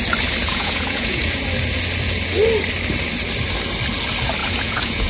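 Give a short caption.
Hands swishing and rubbing rice grains in a plastic basin of water, washing the rice before it goes into the pot: a steady watery swishing.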